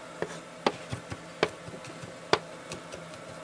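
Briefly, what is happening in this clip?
Chef's knife chopping garlic on a wooden cutting board.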